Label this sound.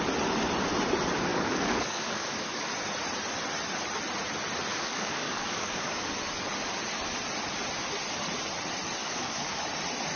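stream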